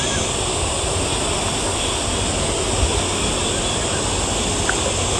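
Water sloshing and splashing around a person wading waist-deep and clearing lily pads and weeds with a long-handled cutting hook. A steady high insect chorus runs underneath, and a few sharp knocks come near the end.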